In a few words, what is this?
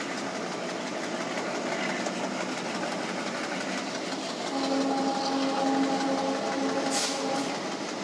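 train horn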